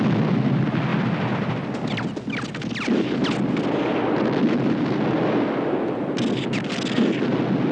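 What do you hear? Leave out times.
Battle sounds of a city under siege: dense, continuous gunfire and machine-gun fire mixed with explosions.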